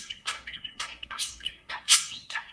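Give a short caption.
Two budgerigars chattering and warbling to each other at close range: a rapid, unbroken stream of short chirps and clicks over a wavering warble.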